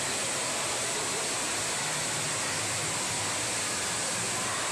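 Steady rushing-water noise of an indoor water park, with no distinct splash or voice standing out.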